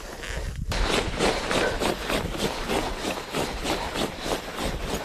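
Quick, continuous crunching of boots moving over snow on the ice, starting about a second in, over a heavy rumble of wind on the microphone.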